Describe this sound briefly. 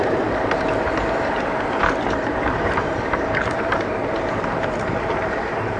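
LGB G-scale model train running along garden-railway track: a steady whine from the electric motor, with scattered sharp clicks as the wheels pass rail joints and points.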